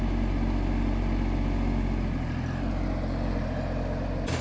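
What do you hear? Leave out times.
Farmtrac Atom 26 mini tractor's Mitsubishi diesel engine running steadily under heavy load while it drives a 20-blade gear-drive rotary tiller through sunn hemp.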